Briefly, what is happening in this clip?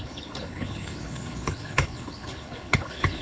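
Roasted corn on the cob being eaten: irregular sharp crunching and snapping clicks of kernels being picked off and chewed, several in quick runs.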